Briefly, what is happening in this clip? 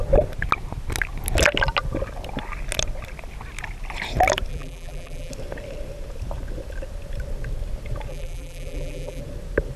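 Underwater sound heard through an action camera's waterproof housing: muffled sloshing and gurgling, with a faint steady hum.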